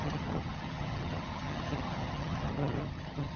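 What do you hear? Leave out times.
Steady rushing hiss of a steam vent (fumarole) blowing off, with wind buffeting the microphone and adding a heavy low rumble.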